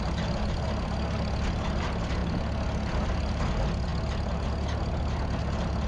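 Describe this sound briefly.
Vintage Farmall tractor's four-cylinder engine running steadily as the tractor drives across a field.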